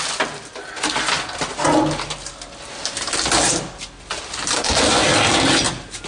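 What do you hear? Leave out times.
Old, rotted headliner and roof insulation of a 1965 Corvair being ripped down by hand: a run of rough tearing and crackling rips, one after another.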